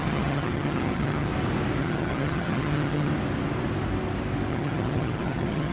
Anthipolochagou Tassopoulou, Ag. Paraskevi, Greece - ano plagia in the morning
recorded with zoom h4n